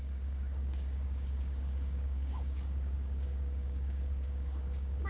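A steady low rumble with a few faint clicks over it.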